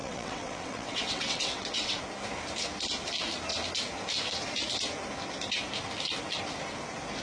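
American shorthair kitten's claws and paws scrabbling on carpet as it leaps and pounces: an irregular run of short scratchy ticks over a steady low hiss, busiest from about a second in until near the end.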